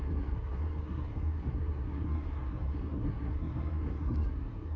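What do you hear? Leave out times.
Steady low road and tyre rumble of a car driving at highway speed, heard from inside the cabin.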